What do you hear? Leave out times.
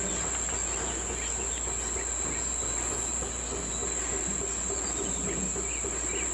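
Steady high-pitched drone of insects, one unbroken tone.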